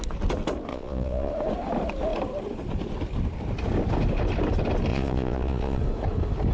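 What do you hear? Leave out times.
Propain Ekano electric enduro mountain bike descending a trail: steady wind buffeting on the camera microphone mixed with tyre noise and rattling from the bike over rough ground.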